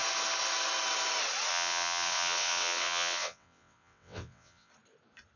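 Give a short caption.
24V cordless drill boring into a window-screen frame's metal profile.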